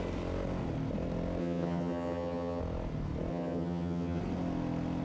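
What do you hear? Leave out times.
Yamaha WR250F's four-stroke single-cylinder engine running under load.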